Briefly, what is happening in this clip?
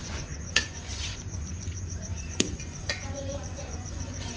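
Steel cookware clattering.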